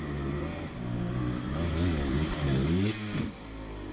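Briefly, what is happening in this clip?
Dirt bike engine running loud, its pitch rising and falling again and again as the throttle is worked on a climb through loose forest ground.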